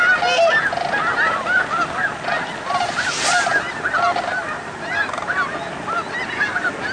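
Large flock of snow geese honking in a dense, continuous chorus of overlapping calls.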